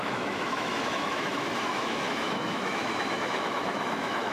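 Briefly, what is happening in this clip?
Freight wagons of a steel train rolling past.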